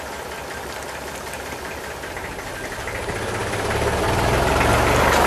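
A steady engine-like running sound with an even pulse, swelling louder and fuller from about halfway through.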